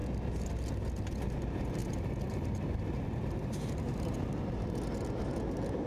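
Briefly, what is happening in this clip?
Cabin noise of an MD-88 jet airliner landing: a loud, steady roar of its rear-mounted engines and rushing air on final approach.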